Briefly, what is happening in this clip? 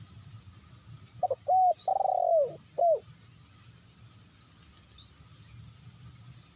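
Spotted dove (terkukur) cooing.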